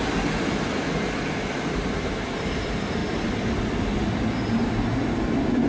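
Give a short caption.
Departing train of PKP Intercity passenger coaches rolling past, a steady rumble of wheels on the rails.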